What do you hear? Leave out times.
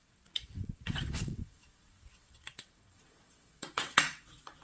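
Plastic ruler and set square being handled on paper.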